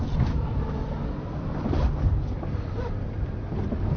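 A center-console fishing boat under way on choppy water: a steady engine rumble and water noise, with wind on the microphone and a few knocks of the hull on the chop.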